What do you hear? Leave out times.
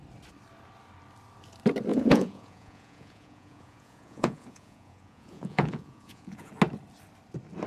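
Band-wheel guards of a Norwood LumberMax HD38 sawmill being unlatched and lifted off by hand: a string of clicks and clunks.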